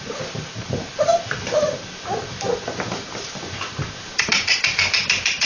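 Six-week-old working cocker spaniel puppies making short high squeaks and grunts as they play. About four seconds in comes a quick run of about ten sharp clicks, roughly seven a second, louder than the puppies.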